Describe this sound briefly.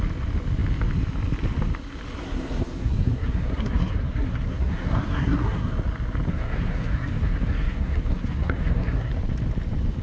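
Wind buffeting the camera microphone over the rumble and rattle of a mountain bike's tyres on a dirt trail during a fast downhill run.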